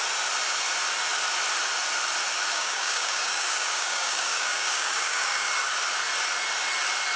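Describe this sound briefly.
Handheld electric hair dryer blowing steadily with a faint high whine, drying the fur of a freshly mounted squirrel so the hair sets in place.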